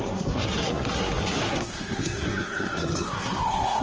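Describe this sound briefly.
Wind buffeting the microphone over outdoor street and crowd noise.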